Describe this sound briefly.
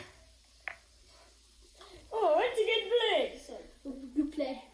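Pool balls clacking as a shot is played.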